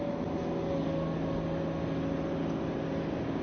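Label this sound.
engine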